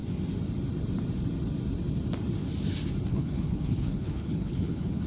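Steady low rumble of engine and airflow noise inside a jet airliner's cabin, heard at a window seat on the approach to landing. A short hiss comes about two and a half seconds in.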